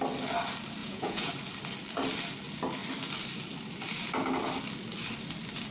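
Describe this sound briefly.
Soaked basmati rice sizzling as it fries in ghee in a nonstick kadai.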